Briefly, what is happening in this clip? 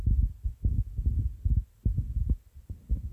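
Fingertips tapping a smartphone's touchscreen keyboard while typing.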